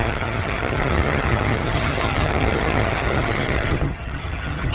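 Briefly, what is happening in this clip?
Typhoon-force wind and driving rain of Super Typhoon Haiyan (Yolanda), a dense steady rush of noise.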